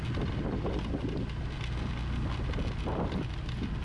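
Wind buffeting the microphone of a moving Honda scooter, over the steady low rumble of its small engine and the scrabble of its smooth tyres over a rough dirt track.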